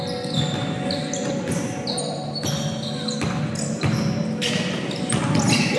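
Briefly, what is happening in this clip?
Indoor basketball game in an echoing gym: sneakers squeaking sharply and often on the hardwood floor.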